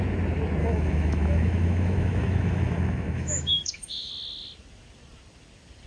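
A motorboat's engine running out on the water, a steady low drone that stops abruptly a little under four seconds in. A few brief high chirps follow.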